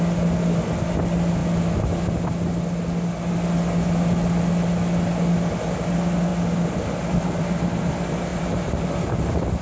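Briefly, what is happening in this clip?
Outboard motor running steadily at speed with a constant low hum, under a rush of wind and water noise.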